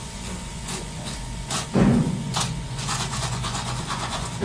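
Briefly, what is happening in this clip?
Sabudana wadas frying in hot oil in a steel karahi.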